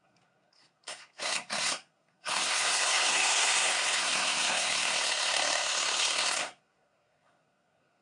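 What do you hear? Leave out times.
Cordless drill drilling into a block of wood.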